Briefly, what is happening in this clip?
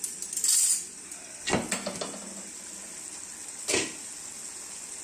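Liver curry sizzling in a pot, a steady frying hiss, with a metal spoon clinking and scraping against the pot now and then.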